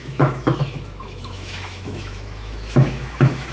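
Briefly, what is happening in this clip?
Tap water running into a laundry sink, with splashes and knocks as things are washed and handled in it.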